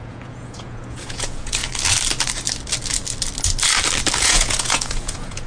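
A foil trading-card pack wrapper being torn open and crinkled: a run of irregular rustling, tearing bursts that begins about one and a half seconds in and is loudest about four and a half seconds in.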